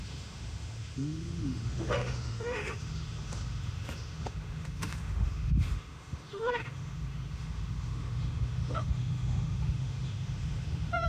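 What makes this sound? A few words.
monkey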